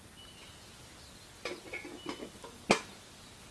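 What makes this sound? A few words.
mug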